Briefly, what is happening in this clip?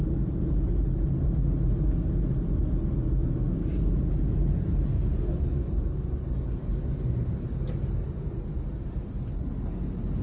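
Steady low rumble of a vehicle driving along a road, with engine and tyre noise and no distinct events.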